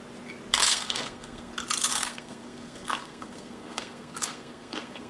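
Tortilla chip dipped in salsa being bitten and chewed: about half a dozen sharp, irregular crunches.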